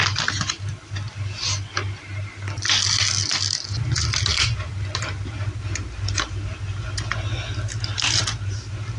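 Plastic sticker sheet being handled: crinkles and light ticks as stickers are peeled off and picked up with tweezers, the crinkling strongest around three to four and a half seconds in. A low steady hum runs underneath.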